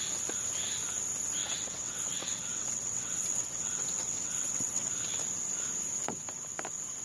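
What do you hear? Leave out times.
Insects drone steadily at a high pitch in a swamp chorus.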